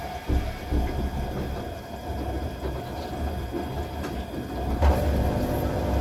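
Front-loading washing machine running with a steady hum as the drum turns the laundry, with one knock about four and a half seconds in.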